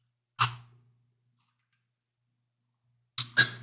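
Short mouth and breath sounds of a person tasting a cocktail: one brief sip sound about half a second in, then two quick breaths or smacks near the end, with near silence in between.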